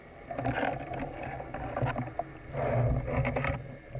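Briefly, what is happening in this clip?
Underwater sound heard through a camera housing.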